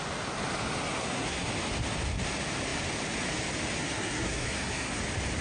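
Water rushing steadily through the bottom of a wooden canal lock gate into the lock chamber, a little louder after about a second. A brief low gust of wind on the microphone comes midway.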